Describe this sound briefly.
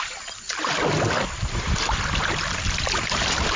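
Kayak paddling: double-bladed paddle strokes dipping and splashing in the river.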